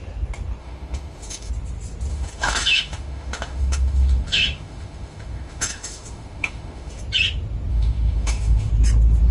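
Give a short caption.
Scattered small metallic clicks and squeaks as a lightweight screw-on camping gas stove is handled on its canister.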